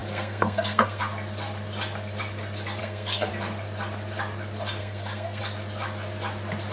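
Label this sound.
spoon and bowl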